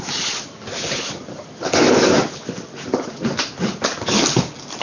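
Rustling and scraping of a sealed cardboard case being handled and turned, in irregular bursts, with the loudest scrape about two seconds in.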